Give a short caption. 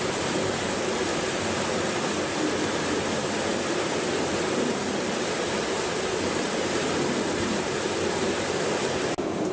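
Steady rush of churned water from a boat's wake.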